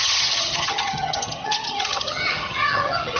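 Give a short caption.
Children's voices at play.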